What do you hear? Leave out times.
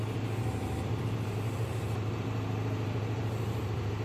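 John Deere 5310 tractor's 55 hp diesel engine running steadily, driving the Bull backhoe's hydraulics as the bucket digs into the soil.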